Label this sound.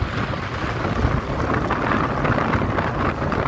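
motorcycle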